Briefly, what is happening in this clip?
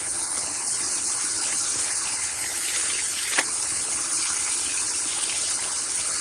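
Garden hose spray nozzle running steadily, the water splashing onto a wet cotton onesie and into a shallow plastic tub while the excess dye is rinsed out.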